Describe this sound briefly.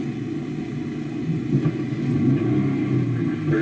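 Low steady rumble inside a parked police cruiser's cabin.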